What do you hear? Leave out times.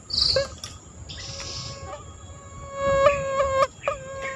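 White-rumped shama (murai batu) singing in a string of clear whistled notes and phrases.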